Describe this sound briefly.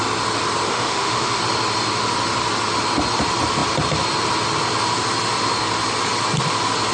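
Bissell bagless vacuum cleaner running steadily, a motor whine over airflow hiss.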